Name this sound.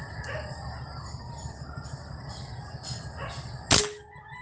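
air rifle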